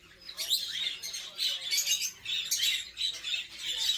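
A room full of caged budgerigars and other small birds chirping and chattering all at once, many short high calls overlapping without pause.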